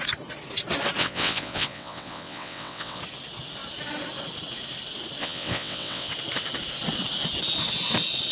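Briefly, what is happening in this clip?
Insects chirping in a fast, steady high-pitched pulse.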